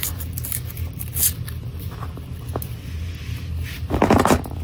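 Small clicks and snips of hand tools trimming stray strands of braided cable shielding, with a louder clatter of handling noise about four seconds in, over a steady low hum.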